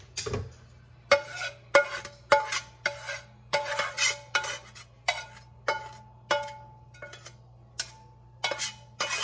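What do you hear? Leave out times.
A metal slotted spatula scraping and knocking against a frying pan, emptying sautéed vegetables into a foil pan.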